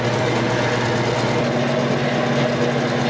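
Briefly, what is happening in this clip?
Two light clicks.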